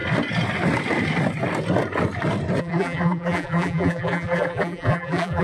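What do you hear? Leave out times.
Rock crusher at work: its engine runs steadily under a continuous dense clatter and rattle of rock being broken and scraped through the machine.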